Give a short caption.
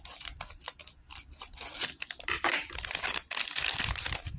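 A LEGO Minifigures blind bag being torn open and crinkled by hand, in stretches of dense crackling broken by short pauses.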